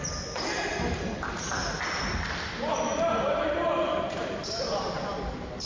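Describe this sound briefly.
A basketball game in a large echoing hall: the ball bouncing on the hardwood court throughout, with indistinct shouting from players and spectators.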